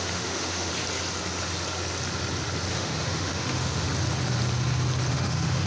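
Breaded potato and paneer rolls deep-frying in hot oil in a karai: a steady sizzle, with a low hum underneath that grows slightly louder near the end.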